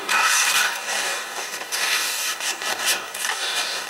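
Oil dipstick pulled from a Kawasaki STX-15F jet ski's engine to check the oil level after refilling, with a short squeak as it comes free about a third of a second in. Faint rubbing and rustling of a paper towel wiping the dipstick follows.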